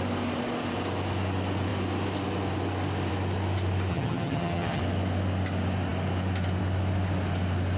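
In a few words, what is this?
truck engine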